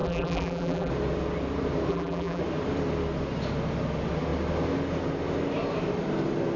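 Cummins ISL inline-six diesel and Allison transmission of a 2010 Gillig Low Floor BRT transit bus running in service, heard from inside the cabin: a steady low rumble with engine tones that shift in pitch, and a few faint rattles.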